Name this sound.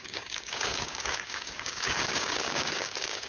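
plastic bag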